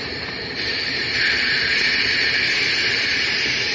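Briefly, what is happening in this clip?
Compressed air from a converted fridge compressor hissing out of the brass end fitting of a refrigeration charging hose.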